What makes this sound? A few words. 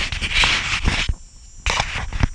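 camera handling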